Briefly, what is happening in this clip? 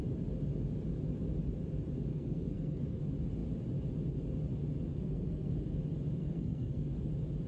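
Steady cabin noise inside an Airbus A321neo airliner in flight: a constant low rumble of engines and airflow with a faint steady hum, heard from a window seat.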